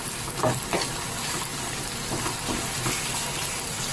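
Chicken pieces sizzling in a frying pan with onions and tomatoes as a wooden spatula stirs them, a steady hiss with a couple of brief soft knocks a little under a second in.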